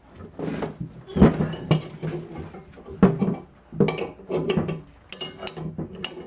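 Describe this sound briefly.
Irregular metallic clinks and clanks of a hand wrench working the screw of a C-frame press as a bushing is pressed into a lower control arm.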